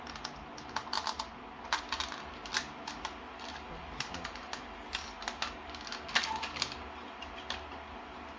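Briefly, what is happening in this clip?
Sealed plastic packaging of a RAM module being opened and handled: scattered sharp clicks and crackles in irregular flurries, over a faint steady hum.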